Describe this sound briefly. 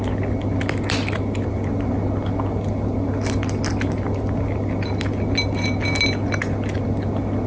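A cat eating, with a few scattered crunches and clicks over a steady low hum.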